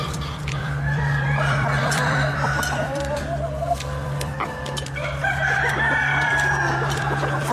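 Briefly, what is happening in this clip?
Chickens clucking, with roosters crowing, several calls overlapping, over a steady low hum.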